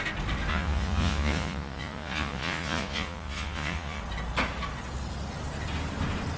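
Steady low rumble of road traffic, with a few sharp clicks scattered through it.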